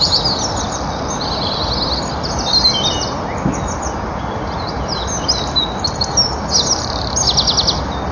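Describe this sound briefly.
Songbirds singing.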